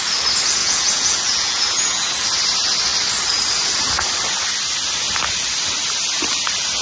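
Steady high-pitched hiss of forest ambience, with three short sharp clicks about halfway in, the first the loudest.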